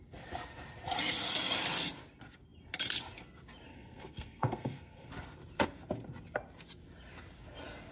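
Hydraulic oil filter being spun off by a gloved hand under a John Deere 2025r tractor: metallic clinks and scraping against the frame. There is a harsh rushing scrape lasting about a second, starting about a second in, a shorter one soon after, then a few light clicks.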